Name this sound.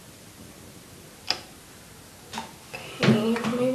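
nail polish bottle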